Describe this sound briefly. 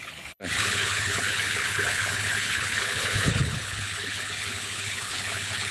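Fish-feed pellets scattered by hand onto a pond, giving a steady hiss of pellets striking the water, over the steady hum of an engine.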